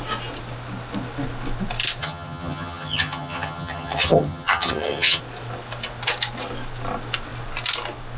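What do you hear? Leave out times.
Ratchet wrench clicking in short runs, with scattered sharp metal clinks, as the mounting bolts of a new secondary air switching valve are tightened. A steady low hum runs underneath.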